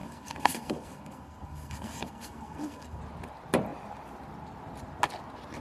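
A metal utensil stirring a thick slime mixture in a plastic tub, with a few sharp clicks as it knocks against the container. The loudest click comes in the middle, with smaller ones near the start and later on.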